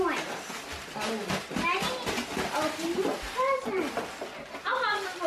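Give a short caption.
Children talking and exclaiming in high voices, with some crinkling of plastic packaging as a cardboard box is unpacked.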